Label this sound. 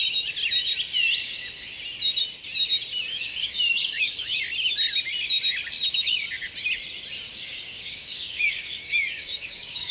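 birds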